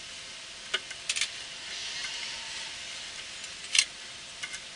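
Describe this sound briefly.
Thin stainless steel wire being wound by hand around a club hammer's wooden handle, giving scattered sharp metallic clicks and ticks as the coils are pressed tight together.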